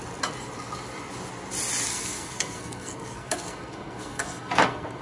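Spoon knocking and scraping against a cooking pot over a steady sizzle of hot cooking, with a brief hiss about one and a half seconds in and a louder knock near the end.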